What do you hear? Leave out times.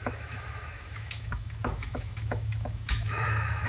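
Small metal tool clicks and knocks as a motorcycle connecting-rod cap is undone and handled on a workbench.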